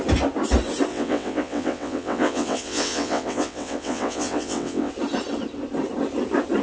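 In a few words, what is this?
panting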